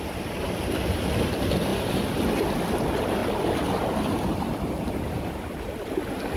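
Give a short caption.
Sea waves washing on the shore, with wind rumbling on the microphone; a steady rush that swells and eases slowly.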